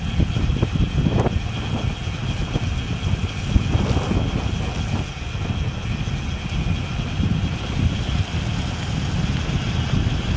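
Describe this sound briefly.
Wind buffeting the microphone of a camera riding on a moving bicycle: a loud, gusty low rumble that rises and falls, over a steadier hiss.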